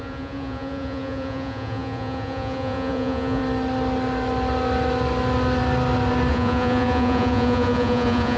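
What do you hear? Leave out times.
ACA Hurricane outdoor warning siren winding down, its tone falling slowly in pitch, with a low rumble that grows louder underneath.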